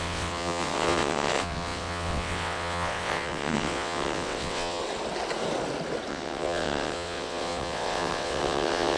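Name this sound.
ocean waves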